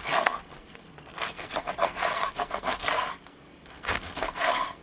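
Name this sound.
bread knife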